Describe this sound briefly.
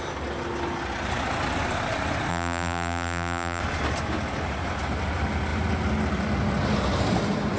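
Diesel dump truck with a trailer driving past close by, its low engine rumble changing in pitch as it goes through the gears, with a few short air hisses.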